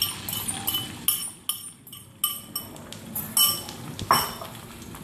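Kitchen utensils clinking: about a dozen sharp clinks, each with a brief ring, coming irregularly over the first four and a half seconds, the loudest one near the end of the run.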